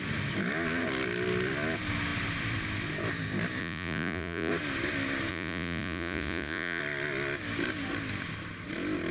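Motocross dirt bike engine heard from on board, revving up and falling back several times as the rider accelerates, shifts and slows over the track's jumps and turns.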